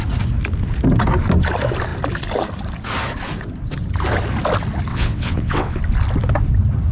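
Water splashing and sloshing at the boat's side as a hooked bass thrashes at the surface and is brought to the landing net. The splashes are irregular, the loudest about a second in.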